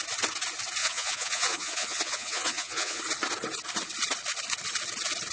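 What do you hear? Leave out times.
Chopped carrots, peas and beans sizzling in hot oil in a pressure cooker pan, stirred with a slotted metal ladle: a steady hiss with fine crackles.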